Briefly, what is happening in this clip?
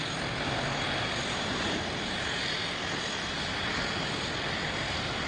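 Airbus A330-200's two turbofan engines at takeoff thrust as the airliner lifts off and climbs away: a loud, steady jet rush with a thin high whine running through it.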